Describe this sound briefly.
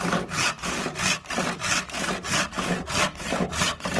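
Handsaw cutting cross kerfs into a black and white ebony blank, in quick steady rasping strokes with two brief pauses.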